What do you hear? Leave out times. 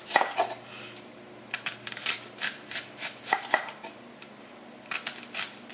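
Chef's knife slicing a red onion on a wooden cutting board: short quick runs of knife strokes tapping the board, separated by brief pauses.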